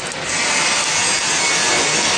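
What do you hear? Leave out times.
Water running and splashing down in thin streams from the open end of a large flanged steel pipe.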